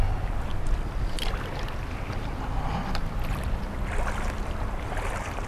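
Wind buffeting the microphone, a steady low rumble, with small waves lapping at the shoreline and a couple of faint clicks about a second and a half and three seconds in.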